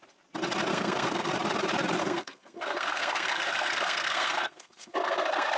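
Backsaw cutting through the corner of a wooden chair leg, then a metal file rasping over the cut edge, heard in short clips that stop abruptly between them. The last stretch of filing is the loudest and brightest.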